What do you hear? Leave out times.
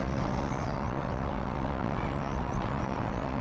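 Outdoor city background: a steady hum of distant traffic.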